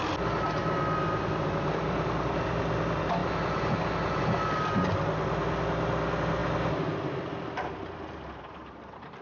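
County 1124 tractor's diesel engine running steadily, with a faint whine coming and going. The sound fades out over the last few seconds.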